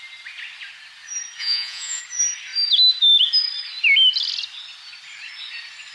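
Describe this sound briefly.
Forest birdsong: several small birds chirping and whistling in bursts.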